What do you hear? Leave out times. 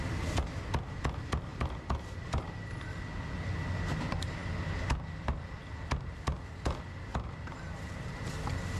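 Cleaver chopping meat on a wooden chopping block.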